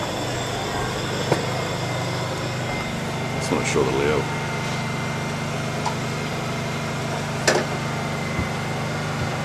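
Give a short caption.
A motor running with a steady low hum, with a few sharp knocks and clicks over it.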